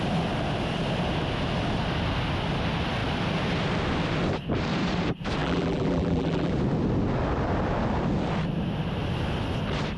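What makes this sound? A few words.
wind noise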